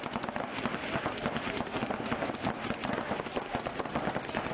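Paintball markers firing rapid, overlapping strings of sharp pops, many shots a second, with no let-up.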